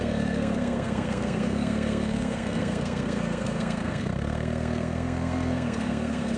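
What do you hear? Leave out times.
Mini bike's small single-cylinder engine running at speed.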